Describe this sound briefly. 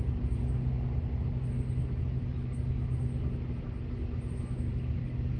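Steady low machine hum throughout.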